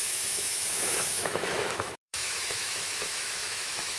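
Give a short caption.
Air rushing out of an Exped SynMat UL 7 sleeping pad's open flat deflation valve as weight presses down on the pad: a steady hiss that slowly weakens as the pad empties.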